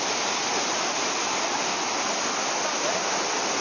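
Waterfall: white water cascading over mossy rocks in a steady, loud rush.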